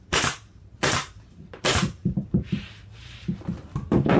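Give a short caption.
Pneumatic upholstery stapler firing staples through bonded polyester padding into a wooden chair frame.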